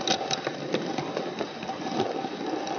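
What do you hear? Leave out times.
Model train running along the track: a steady motor hum and rattle, with scattered sharp clicks from the wheels on the rails.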